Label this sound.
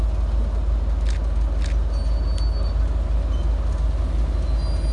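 diesel locomotive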